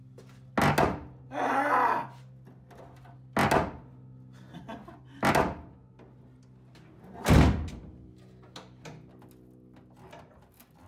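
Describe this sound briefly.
Fiberglass car fender being handled and pushed into place against its mounting bracket: light clicks and taps.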